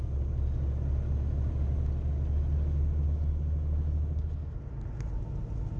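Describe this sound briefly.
Low, steady drone of a Kenworth T680 semi-truck's diesel engine and road noise heard from inside the cab at highway speed.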